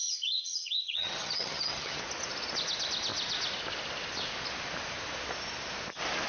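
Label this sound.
birds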